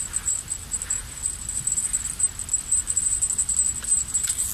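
Crickets or grasshoppers chirping steadily as a high, pulsing buzz. About four and a half seconds in there is one sharp click, followed by a brief high hiss, while a feeder rod is being cast.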